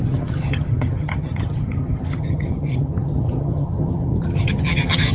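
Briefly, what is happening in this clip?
Dog panting close to the microphone.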